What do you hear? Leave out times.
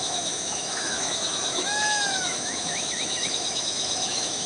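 Wild scrub ambience: a steady chorus of insects trilling in high pulsing bands, with scattered short bird chirps.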